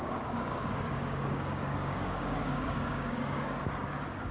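A motor vehicle's engine running nearby: a steady low hum that swells through the middle and fades out, with a couple of light clicks near the end.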